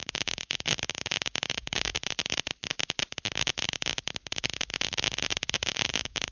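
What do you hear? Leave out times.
Consumer firework fountain spraying and crackling: a dense, rapid patter of small pops over a hiss.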